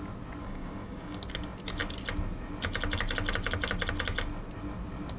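Typing on a computer keyboard: a few separate keystrokes, then a quick run of keys from about two and a half seconds in, and a couple more near the end.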